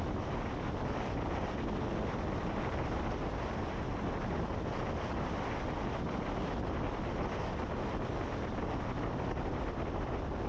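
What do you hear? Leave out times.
Steady wind noise rushing over the microphone, mixed with the road noise of a car driving at speed.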